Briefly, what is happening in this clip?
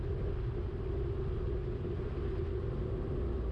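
Small spray helicopter's engine and rotor running steadily in flight, heard from inside the cockpit: a loud, even drone.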